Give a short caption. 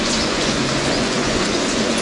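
Steady rain falling, an even hiss with a few single drops standing out now and then.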